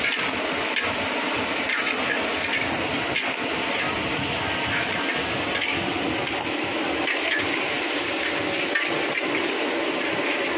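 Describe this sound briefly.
Two metal spatulas scraping and clanking against a large steel wok as greens and pork are stir-fried, with many quick knocks over a steady hiss of frying.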